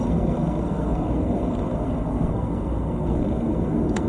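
AgustaWestland AW119 Koala single-engine helicopter in flight overhead just after take-off, a steady low rotor and turbine rumble. A sharp click about four seconds in.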